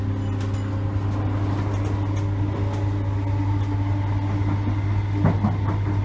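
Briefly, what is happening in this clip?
Class 321 electric multiple unit pulling away and gathering speed, heard from inside by the doors.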